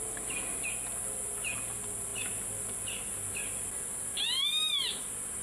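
Short, high bird chirps repeat every half second to a second over a steady high insect drone. About four and a half seconds in comes one louder, drawn-out animal call that rises and then falls in pitch.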